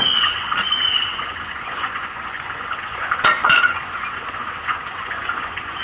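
A small glass jar clinking twice, two sharp clicks about a quarter second apart, midway through. In the background a bird sings short falling whistled notes near the start and again near the end.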